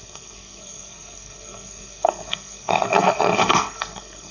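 Scissors cutting into slime on a hard tabletop: quiet at first, a short sound about two seconds in, then about a second of rubbing and clicking that ends in a sharp click, with a few faint ones after.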